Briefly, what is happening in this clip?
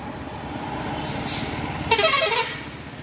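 Heavy trucks and other traffic passing on a busy highway, with a steady low rumble of engines and tyres. Horns honk repeatedly over it: short high toots, and several loud warbling multi-tone horn blasts.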